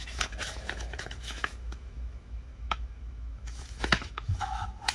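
Paper rustling and crinkling as a folded owner's manual is pulled out and handled, with scattered light clicks and taps.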